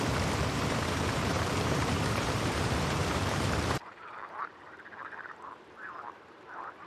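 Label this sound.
frog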